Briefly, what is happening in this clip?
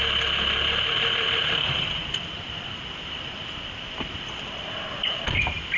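Jeep Grand Cherokee SUV's engine running as the vehicle drives up and stops.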